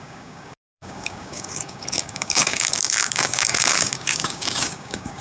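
Plastic film wrapping being torn and crinkled off a mystery toy capsule by hand, starting about a second in and busiest in the middle.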